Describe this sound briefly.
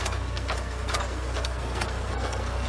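John Deere tractor engine running steadily while pulling a mechanical transplanter.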